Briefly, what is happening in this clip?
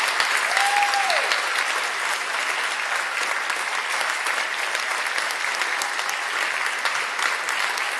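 Audience applauding steadily after a jazz band performance.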